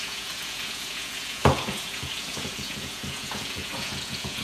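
Ribeye steak sizzling steadily in a hot pan in butter and avocado oil. A single sharp knock about one and a half seconds in, with a few light ticks after it, as the glass oil bottle is set down on a wooden cutting board.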